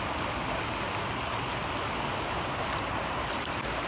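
Steady, even hiss of water moving along the shoreline, with one short light click about three and a half seconds in.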